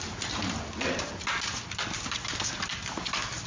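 Great Dane's toenails clicking on a hard floor as she walks, an uneven run of sharp clicks a few times a second.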